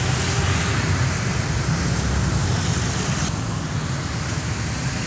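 Steady drone of slow, congested road traffic, cars and motorcycles, with no single vehicle standing out.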